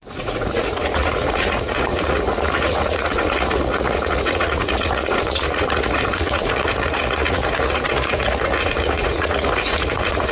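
A large pot of vegetable soup at a rolling boil over a wood fire: a steady, dense bubbling with many small pops and a few sharper ones. It cuts off suddenly near the end.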